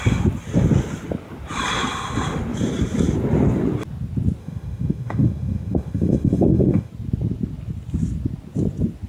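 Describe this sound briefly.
Outdoor roadside noise.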